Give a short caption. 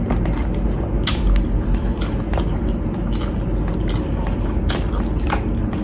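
Steady chewing of a mouthful of rice and vegetables.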